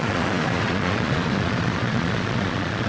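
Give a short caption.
Heavy surf breaking on a sand beach from a sea still rough after a storm.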